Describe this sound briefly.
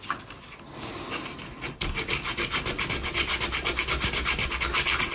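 Sandpaper rubbing on a plastic model kit part in quick back-and-forth strokes, knocking the surface down smooth.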